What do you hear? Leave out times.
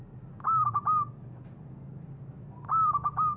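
Zebra dove (perkutut) cooing.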